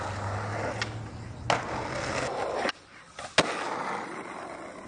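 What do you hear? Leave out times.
Skateboard wheels rolling on concrete, broken by several sharp clacks of the board popping and landing.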